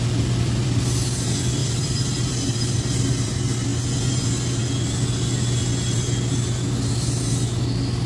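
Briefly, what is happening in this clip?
TIG welding arc on stainless steel pipe hissing in long stretches over the steady hum of the welding machine.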